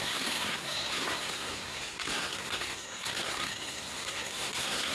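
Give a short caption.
Dry plant leaves rustling and crackling.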